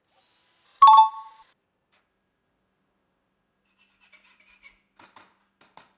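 A single bright metallic ping about a second in, ringing for about half a second, as of small steel parts striking each other. Later come faint scraping and a few small clicks of metal on metal, as a hacksaw blade works a steel washer held in a bench vise.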